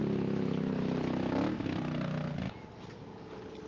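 ATV engine running loud and steady under throttle, its pitch rising briefly about one and a half seconds in. It cuts off abruptly about two and a half seconds in, leaving a quieter steady engine hum.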